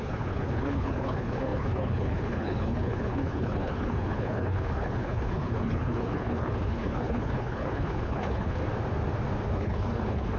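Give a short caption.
Steady low rumble of city street traffic, with faint voices in the background.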